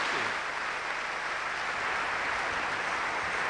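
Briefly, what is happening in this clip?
A large audience applauding steadily, welcoming a speaker onto the stage.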